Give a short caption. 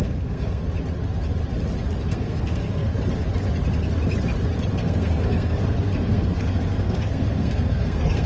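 Road and engine noise inside a moving vehicle's cabin while driving along a highway.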